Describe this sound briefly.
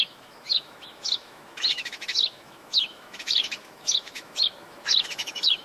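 House sparrow chirping.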